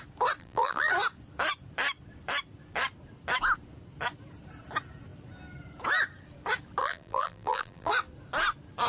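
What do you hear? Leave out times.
Black-crowned night heron calling: a fast, uneven series of short, harsh calls, with a few longer, drawn-out ones among them.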